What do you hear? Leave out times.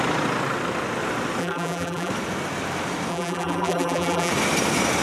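Farm tractors' diesel engines running as the tractors drive past one after another, the sound swelling and fading with each pass.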